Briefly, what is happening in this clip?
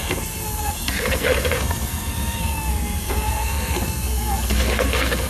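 Home-built 3D-printed emergency ventilator running: its small geared 12 V DC motor whines steadily as the 3D-printed cams pinch the silicone tubes.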